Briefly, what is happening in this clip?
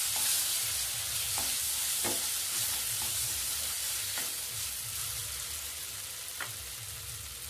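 Mashed potato and roasted eggplant frying in hot oil in a kadai, sizzling steadily while a wooden spatula stirs them, with a few clicks of the spatula against the pan.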